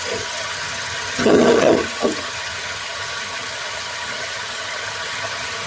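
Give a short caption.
Chopped onion and tomato sizzling steadily in oil in an iron kadhai.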